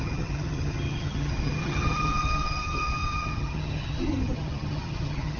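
Distant traffic: a steady low rumble with a few long, level high-pitched tones.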